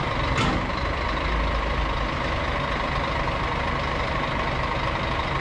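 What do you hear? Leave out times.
A truck-mounted loader crane at work.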